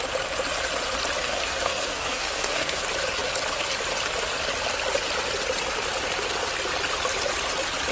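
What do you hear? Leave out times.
A small artificial mountain brook running over stones and little cascades, a steady rush of water.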